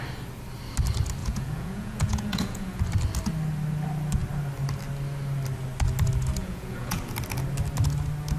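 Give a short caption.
Typing on a computer keyboard: irregular runs of key clicks with short pauses between, over a low background hum.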